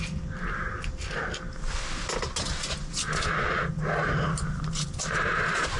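A man's stuffy breathing in and out through the nose, in pairs of short hissy breaths every couple of seconds, as from someone with a cold. Small sharp clicks of metal forceps and tackle being handled come in between.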